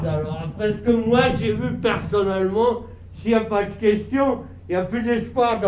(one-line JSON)
{"title": "Salle Renoir, Projection en presence de J.M Straub", "latitude": "50.70", "longitude": "3.15", "altitude": "44", "timezone": "GMT+1"}